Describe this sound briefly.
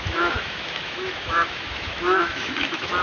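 Animal calls.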